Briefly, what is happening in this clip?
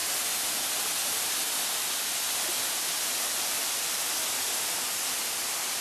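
Waterfall pouring down a rock face into a pool: a steady, even hiss of falling water.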